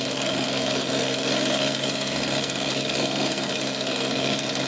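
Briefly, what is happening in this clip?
Small single-cylinder two-stroke engine running on the bench, its crankshaft seal leaking fuel mixture.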